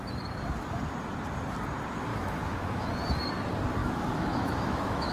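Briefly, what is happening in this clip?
Outdoor background: a steady rushing noise that grows slowly louder.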